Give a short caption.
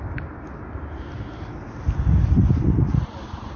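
Low rumble of wind and handling noise on a handheld camera's microphone, with no distinct events.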